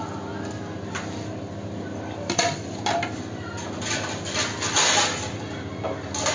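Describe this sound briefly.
Kitchenware clattering.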